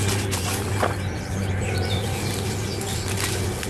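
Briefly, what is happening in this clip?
Rustling and snapping of nettle stalks and grass as gloved hands pull them up and drop them into a bucket, with scattered short crackles. Under it runs a steady low rumble, with a few faint bird chirps.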